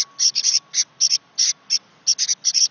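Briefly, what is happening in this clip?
A brood of nestlings in a birdhouse begging for food.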